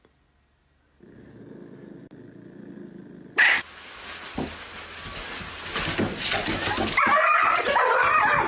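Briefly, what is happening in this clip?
Dogs howling and barking: three short muffled howls.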